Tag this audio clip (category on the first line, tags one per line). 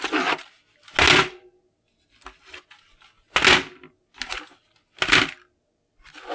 Sound effects > Objects / House appliances
plastic
thud
drop
impact
keyboard